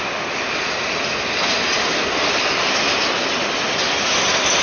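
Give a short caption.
Empty covered hopper cars of a freight train rolling past on a curve: steel wheels clicking and clanking on the rails.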